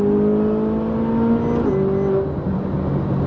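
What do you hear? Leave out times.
Ferrari 458 Italia's naturally aspirated V8 through an iPE exhaust, heard from inside the cabin while accelerating: the revs climb and the pitch drops suddenly at several quick upshifts.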